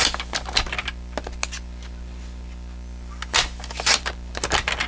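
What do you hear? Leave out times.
Sharp clicks and taps from a plastic paper trimmer as paper is lined up and cut.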